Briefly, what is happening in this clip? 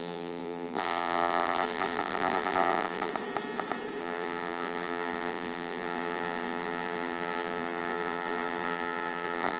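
AC TIG welding arc on aluminum from an Everlast PowerPro 205Si: a steady buzzing hum with crackle.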